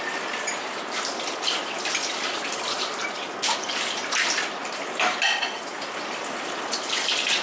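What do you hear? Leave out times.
Dishes washed by hand under a running kitchen tap: a steady stream of water into the sink, broken by scattered clinks and knocks as a mug, a plate and a wooden cutting board are handled and rinsed.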